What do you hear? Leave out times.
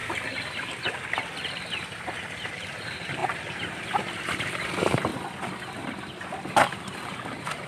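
Chickens clucking over a dense, steady background of short high chirps, with a few sharp knocks.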